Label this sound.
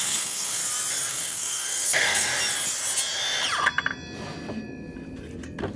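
circular saw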